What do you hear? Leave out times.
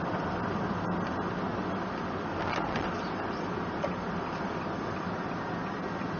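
Kei one-box van driving at a steady speed, heard inside the cabin: even engine and tyre noise with a steady low hum.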